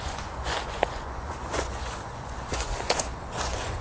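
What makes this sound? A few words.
footsteps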